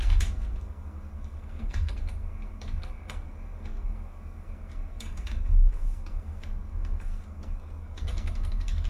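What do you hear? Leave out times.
Computer keyboard keys clicking in irregular single presses and short flurries.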